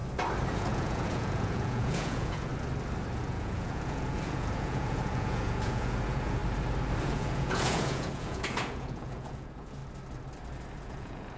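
Construction site noise: a heavy machine's engine running steadily, with a few sharp knocks and clanks, the loudest around two-thirds of the way through.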